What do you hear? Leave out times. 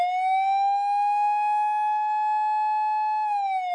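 Emergency vehicle siren in a slow wail.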